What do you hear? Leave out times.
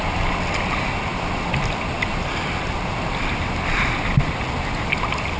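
Kayak sitting on calm water.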